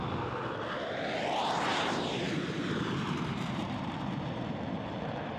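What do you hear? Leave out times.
Northrop/Canadair NF-5 jet fighter's twin J85 turbojets on a takeoff run, growing steadily louder as the jet approaches.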